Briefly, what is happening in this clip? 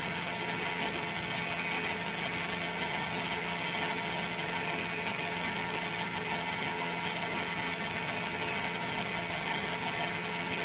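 Metal lathe running steadily, its motor and drive giving a constant hum with a faint whine, as the tool turns a chamfer on a small brass workpiece.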